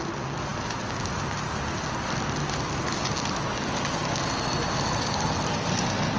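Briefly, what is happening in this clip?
Sausage and bacon sizzling faintly on the mesh grill of a disposable foil barbecue over hot charcoal, with scattered small crackles.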